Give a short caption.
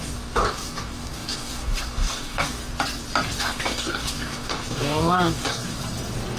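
Black serving spoon scooping rice out of a tall metal pot and knocking it onto a plate: a series of sharp knocks and scrapes.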